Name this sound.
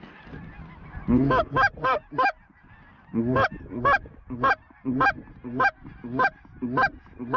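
goose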